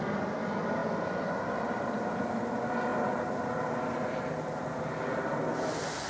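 A steady engine drone made of many held tones. About six seconds in, a steady rush of flowing water comes in.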